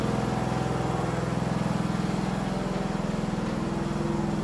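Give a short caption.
Yard Works riding lawn tractor's small engine running steadily as the tractor is driven in and parked, getting louder as it comes closer.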